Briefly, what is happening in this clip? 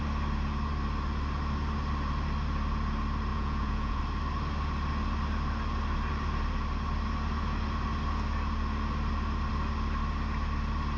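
Cessna 152's four-cylinder Lycoming O-235 engine and propeller running steadily in flight, a constant drone with no change in power.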